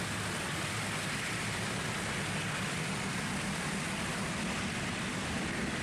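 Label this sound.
train horn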